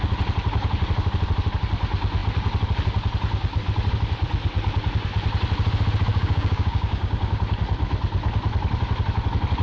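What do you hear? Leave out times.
Motorcycle engine running steadily at low revs with an even, rapid beat as the bike rolls slowly over a muddy, rocky road.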